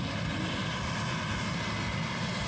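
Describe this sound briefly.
Combine harvester running as it harvests grain.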